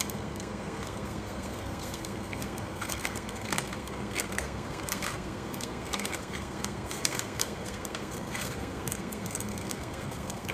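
Crinkling and irregular light clicks of clear transfer film and adhesive vinyl being handled and smoothed, over a steady low room hum.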